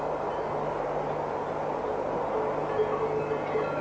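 Steady rushing noise of a passing electric train heard through a camcorder microphone. Faint ringing tones come in about three seconds in.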